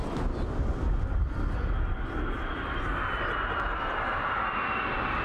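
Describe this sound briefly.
Lockheed Martin F-22 Raptor's twin F119 turbofans on landing approach: a high, slightly wavering whine over a jet rumble that builds as the fighter nears.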